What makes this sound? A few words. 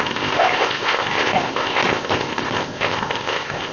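rain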